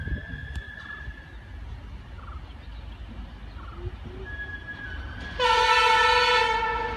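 Train horn sounding once, about five seconds in. It is a loud, sudden, steady chord that holds for about a second and then fades away. Before it there is a low rumble and a faint thin high tone.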